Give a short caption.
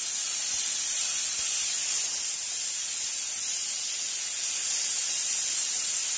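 A steam cleaner jetting steam in a continuous high hiss that swells and eases slightly but never stops.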